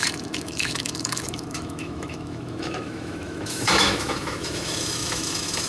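Last drips of the hot orange-honey sauce falling into the pan of chicken, then a short clank of a pot or pan about three and a half seconds in, followed by the sauce faintly bubbling and crackling in the pan.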